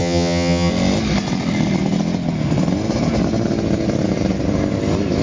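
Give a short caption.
A three-cylinder four-stroke motorcycle engine idling and being blipped.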